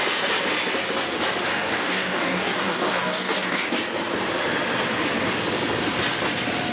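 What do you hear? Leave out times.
A long freight train of tank cars rolling past, its wheels clattering steadily over the rail joints.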